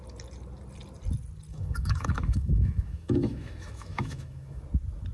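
Mixing fiber-reactive dye in a plastic cup: a squeeze bottle pressed out into the dye, then stirring with a plastic spoon and gloved hand. Low rustling and scraping, loudest in the first half, followed by three sharp clicks or knocks.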